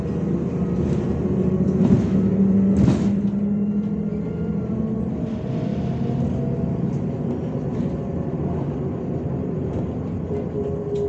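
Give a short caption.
MAZ-105 articulated city bus heard from inside the passenger cabin: the engine runs steadily.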